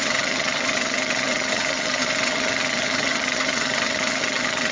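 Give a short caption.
Film projector running: a steady mechanical clatter with a constant hum and hiss.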